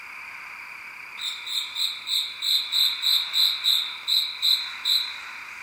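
Cricket chirping: about a dozen short, clear, high chirps, roughly three a second, starting about one and a half seconds in and stopping shortly before the end. A steady faint high hiss sits beneath them.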